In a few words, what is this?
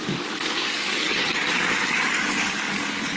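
bicycle tyres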